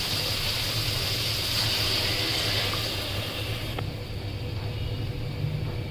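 Onions, green chillies and ginger-garlic paste sizzling in hot oil in an aluminium pot. The steady hiss dies down about three and a half seconds in.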